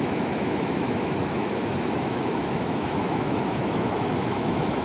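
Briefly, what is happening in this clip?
Ocean surf breaking on a sandy shore.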